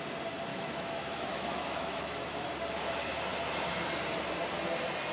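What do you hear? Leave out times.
KiHa 183 series diesel multiple unit rolling slowly into the platform, its diesel engines running with a steady drone and a faint steady whine.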